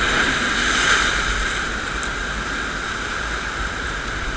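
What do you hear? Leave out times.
Sea surf breaking and washing over shore rocks, a steady rush with wind rumbling on the microphone.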